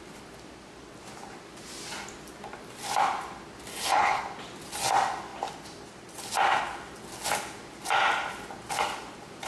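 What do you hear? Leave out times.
Kitchen knife dicing an onion on a plastic cutting board.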